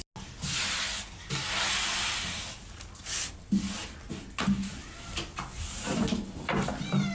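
Thin wooden rolling pin (oklava) rubbing and rolling over a wooden pastry board as a sheet of dough is rolled out, with several sharp wooden knocks from about halfway.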